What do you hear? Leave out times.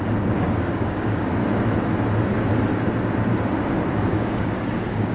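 Steady cabin noise inside a van-based motorhome driving at highway speed: engine, tyre and wind noise with a constant low hum, about 73 decibels on a sound meter. This is the baseline before the fiberglass cab-over cap is soundproofed.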